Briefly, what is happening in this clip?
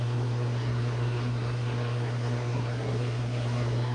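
A steady, loud low hum of machinery.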